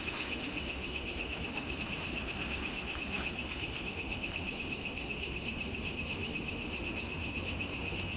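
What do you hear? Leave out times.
Insect chorus: a steady high chirping in rapid, even pulses.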